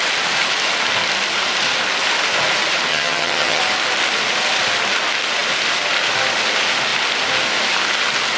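Many vertical water jets of a lit fountain falling back into the pool, a steady splashing hiss.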